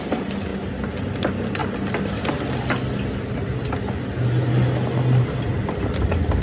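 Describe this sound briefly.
Metal lathe running with a low steady hum while a tap held in a T-handle tap wrench cuts threads into a small steel part in the four-jaw chuck, giving irregular light metallic clicks.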